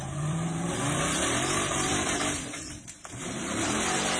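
An off-road vehicle's engine revving hard in repeated rising and falling surges, with a brief drop in level a little past halfway.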